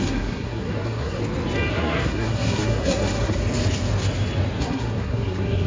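Steady rumble of street traffic, with a short horn-like tone about three seconds in.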